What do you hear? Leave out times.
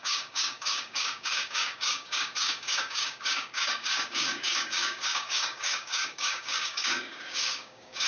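Ratchet wrench clicking as the engine mount nuts are tightened.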